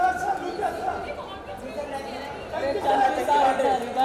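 Many voices talking over one another: the chatter of a crowd of press photographers calling out to the people posing.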